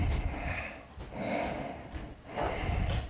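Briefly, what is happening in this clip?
Heavy breathing close to the microphone.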